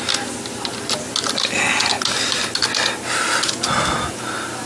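Typing on a laptop keyboard: irregular, quick key clicks, bunched most thickly in the middle of the stretch.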